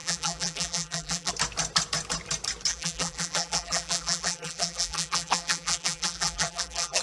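Fork beating eggs in a stainless steel bowl: the tines click against the metal in a fast, even rhythm of about six strokes a second.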